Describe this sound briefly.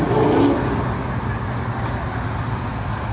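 Steady low engine drone from a vehicle moving slowly.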